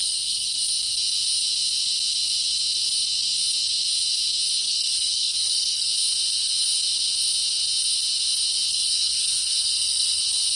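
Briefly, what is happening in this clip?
Resonant cicada (Tibicen resonans) calling.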